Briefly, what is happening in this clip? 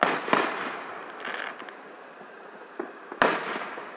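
Aerial firework shells bursting one after another: about a dozen sharp booms at irregular intervals, a few coming in quick pairs, each trailing off in an echo.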